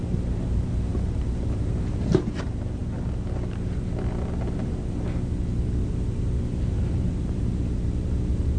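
A steady low electrical hum made of several evenly spaced tones runs under the unmixed set sound. A single short sharp sound cuts in about two seconds in, followed by a few faint movement noises.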